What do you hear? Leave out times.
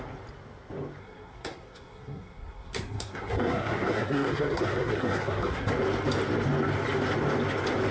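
Huwa Deluxe 65 washing machine in its wash cycle.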